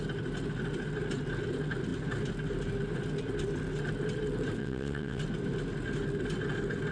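Pedal-powered rail draisine's steel wheels rolling along the track: a steady rumble with a thin whine above it and faint scattered clicks.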